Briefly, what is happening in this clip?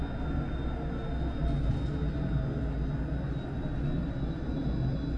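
Vario LF2+ low-floor tram running under way.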